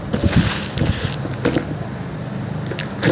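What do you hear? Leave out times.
Cardboard shipping box being cut open and handled: several sharp knocks and cracks of the cardboard.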